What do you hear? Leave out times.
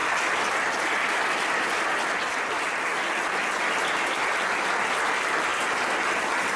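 Audience applauding: a dense, steady round of clapping.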